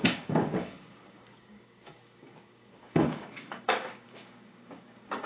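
Kitchen handling noises: a run of sharp knocks and clunks, two close together near the start, the loudest about two and a half seconds in, another a second later and a fainter one near the end, like cupboard doors and dishes being moved about.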